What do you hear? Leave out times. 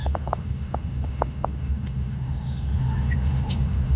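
Short bird calls, like fowl clucking.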